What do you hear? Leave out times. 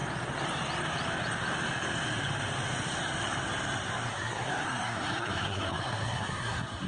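ATV (quad bike) engine running as it rides along a dirt track.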